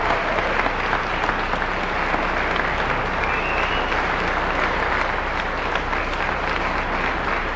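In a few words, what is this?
audience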